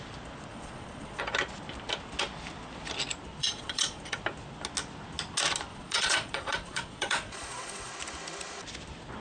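Sharp metallic clicks and clinks, coming in small clusters, of a hex key working the bolts of a brake caliper guard on a motorcycle's front Brembo caliper.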